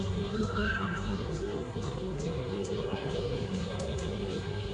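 Wild birds calling in the open: short chirps, with one rising whistled note about a second in. Under them runs a steady low hum.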